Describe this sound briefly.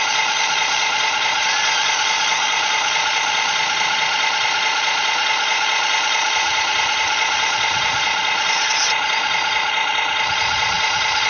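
Steady high mechanical whine with many even tones from a radio-controlled scale model excavator's small electric motors and pump as it digs wet mud and swings its loaded bucket.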